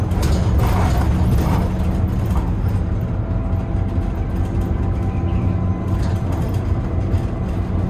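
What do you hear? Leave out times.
Bus diesel engine and drivetrain running steadily under way, with tyre and road rumble, heard from inside the driver's cab.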